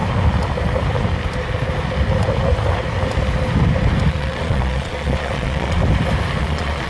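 Wind buffeting the microphone during travel along a freshly laid asphalt road: a steady, gusty low rumble with a faint steady hum above it.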